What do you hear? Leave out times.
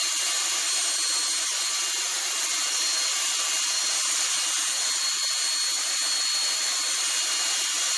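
Core cutting machine running with a 3-inch core bit boring into reinforced concrete: a steady high motor whine over a grinding noise.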